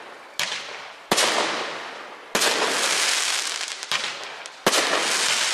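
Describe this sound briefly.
Mass Effect 28-shot firework cake firing shot after shot.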